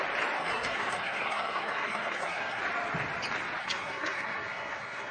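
Clapping and applause after a point is won in a table tennis match, slowly dying down.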